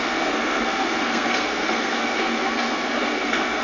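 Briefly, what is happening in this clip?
Steady hiss with a faint, even hum and a few very faint ticks: background room noise with nothing else going on.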